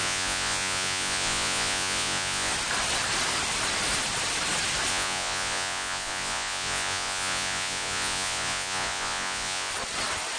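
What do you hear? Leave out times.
Hailstorm: hail and heavy rain pelting down in a dense, steady, loud roar.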